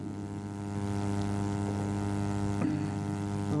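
A loud, steady electrical hum with a stack of evenly spaced overtones, unchanging in pitch.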